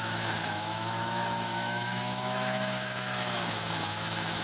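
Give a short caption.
Backpack two-stroke petrol brush cutter running at high revs while cutting grass.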